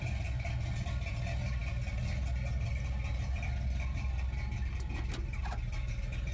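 1969 Dodge Super Bee's 440 cubic-inch V8 idling steadily, a low even engine sound with no revving.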